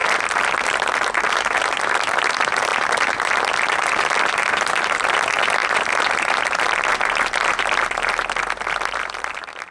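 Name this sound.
applause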